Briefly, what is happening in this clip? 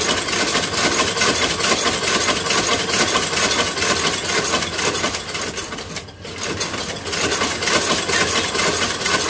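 Industrial outsole stitching machine sewing a new leather sole onto a shoe, running with a rapid, even clatter of stitches.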